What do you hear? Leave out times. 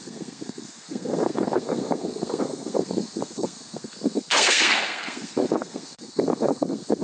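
AR-15 rifle firing single shots.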